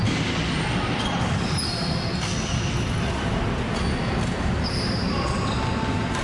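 Badminton players' shoes squeaking on the sports-hall court floor, several short high squeaks over a steady loud din in the hall.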